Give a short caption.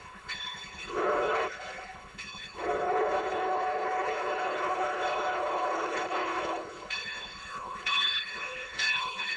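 Steam locomotive whistle sounding a grade-crossing signal.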